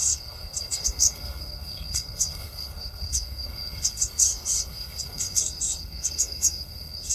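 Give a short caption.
A steady, high-pitched insect trill, with many short high chirps coming in quick clusters over it.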